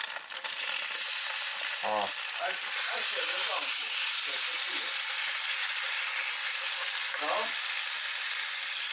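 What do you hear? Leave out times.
A cutlet frying in a pan.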